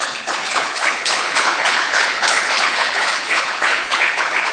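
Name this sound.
applause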